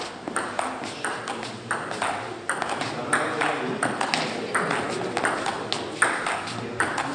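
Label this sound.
table tennis ball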